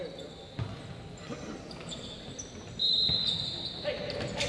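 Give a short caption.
Basketball game in a large echoing gym: a ball bouncing on the hardwood floor, shoes squeaking and players' voices calling out.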